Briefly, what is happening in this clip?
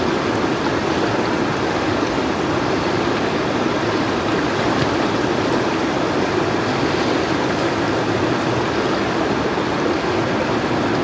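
Shallow river water rushing steadily over and between rocks in a rapid.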